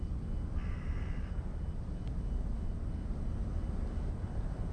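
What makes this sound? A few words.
cat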